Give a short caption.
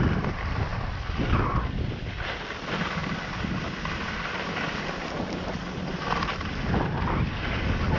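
Wind rushing over a skier's camera microphone on a fast run down a groomed piste, mixed with the skis hissing over the packed snow.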